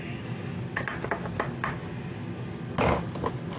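Small skincare bottles and a pump dispenser being handled, clicking and clinking: a handful of light clicks about a second in, and a louder knock about three seconds in.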